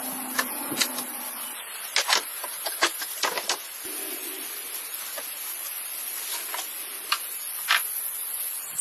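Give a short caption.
Scattered sharp clicks and light knocks of wood and metal being handled.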